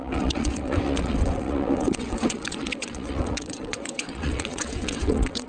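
Wind buffeting and crackling on a microphone held out of a moving train's window, with irregular sharp clicks over the train's uneven low rumble as it runs across a river bridge.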